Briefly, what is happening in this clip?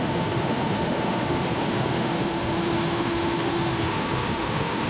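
IH3 Pro FPV quadcopter's brushless motors and propellers whining, recorded by the onboard camera's microphone.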